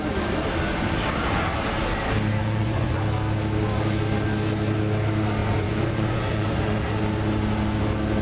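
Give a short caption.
Deep cruise-ship horn sounding three long blasts.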